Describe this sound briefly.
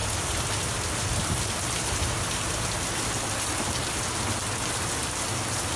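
Thunderstorm rain falling steadily.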